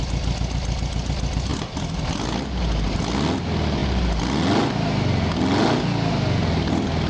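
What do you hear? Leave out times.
An engine running and revved up several times, each rev rising and falling in pitch.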